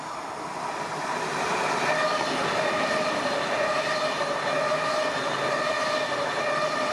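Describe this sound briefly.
PKP Intercity ED250 Pendolino high-speed electric train passing close at speed.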